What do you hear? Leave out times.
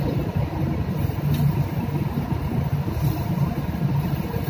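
Steady low machinery hum aboard a ship at sea.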